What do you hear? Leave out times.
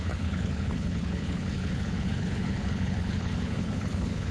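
KTM motorcycle engine running as the bike is ridden slowly through a concrete parking garage.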